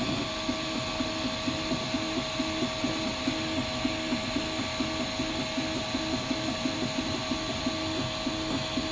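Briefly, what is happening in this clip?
Ultimaker 3D printer printing.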